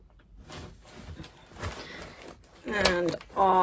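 Soft rustling and handling noises, then two short wordless vocal sounds from a woman near the end, the first falling in pitch and the second held, louder than the rustling.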